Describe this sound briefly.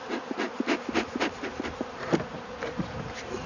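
Bees buzzing around a beehive in a steady hum, with single bees flying close past now and then.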